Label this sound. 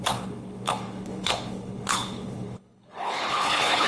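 slime, hair dryer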